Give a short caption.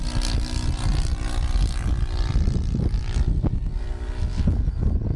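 SC 120 four-stroke glow engine of a radio-controlled Hawker Sea Fury model in flight, its propeller drone steady in level.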